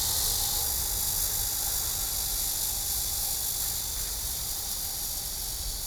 Shulin District, New Taipei City - Cicada, high-speed rail
Birds with high-speed rail, The high-speed train traveling out from the tunnel after., Binaural recordings